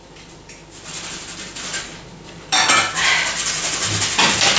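Clatter of hard objects being handled: light knocks at first, then a sudden loud clatter a little before three seconds in that carries on to the end.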